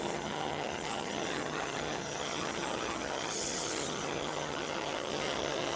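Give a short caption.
R142A/R188 subway train pulling into the station and passing close by: loud steady rumble of steel wheels on the rails, with clicks over the rail joints.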